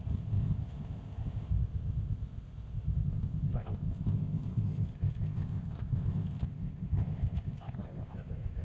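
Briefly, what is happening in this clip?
A vehicle engine running steadily, with a low rumble that goes on throughout.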